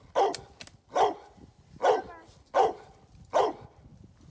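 A cur dog barking steadily at a tree, about one bark every 0.8 seconds, six in all: tree barks, the hound baying a raccoon it has treed in a dead snag.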